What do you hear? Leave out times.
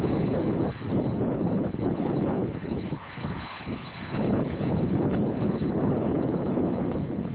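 Jet airliner taxiing close by on idle engines: a steady high whine over a heavy rush of engine noise. Gusty wind buffets the microphone and makes the rush drop out briefly several times.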